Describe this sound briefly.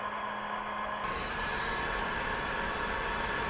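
Electric heat gun running: a steady rush of blown air with a faint fan whine.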